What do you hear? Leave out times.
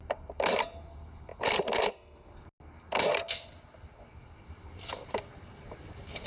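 Repeated loud plastic clacks and knocks from a Nerf Rampage pump-action blaster fitted with a Raider drum magazine, as its slide is racked and darts are fired, along with handling knocks.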